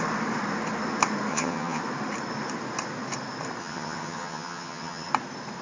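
A handful of faint, irregular clicks of a flat-blade screwdriver against a Keihin carburetor bank while working at a slow jet, over a steady hiss.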